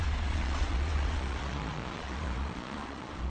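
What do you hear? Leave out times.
A car driving past close by on a dirt road, engine and tyre noise with a low rumble.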